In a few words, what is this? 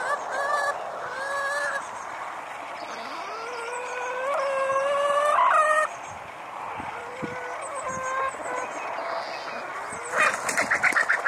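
poultry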